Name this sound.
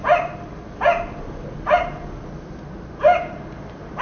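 dog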